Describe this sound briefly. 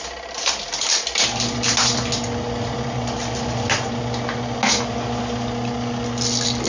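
SUPER DEAL portable twin-tub washing machine's wash motor humming as its impeller churns clothes in soapy water, with sloshing and splashing.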